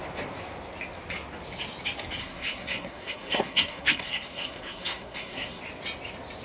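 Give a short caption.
Shiba Inu puppies moving about.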